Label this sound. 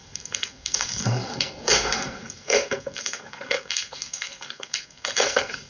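plastic wrap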